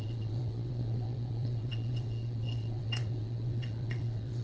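A steady low hum with a few faint, light clicks of small metal spincast-reel parts being handled, the spinner head cup and pickup pin being worked.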